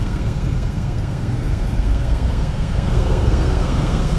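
Honda CB150R's single-cylinder engine running at low speed while filtering through slow traffic, heard as a steady low rumble mixed with road noise.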